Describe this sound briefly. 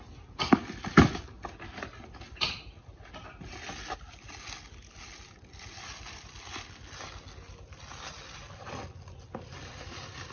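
Hand work on small metal parts.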